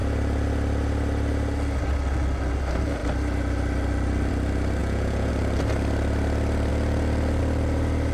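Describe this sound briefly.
Kawasaki W650 motorcycle's air-cooled parallel-twin engine running under way over a steady low rumble.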